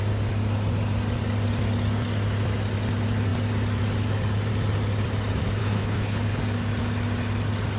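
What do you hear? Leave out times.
1957 Mack B85 fire truck's engine running steadily as the truck cruises at an even road speed, with road and wind noise mixed in.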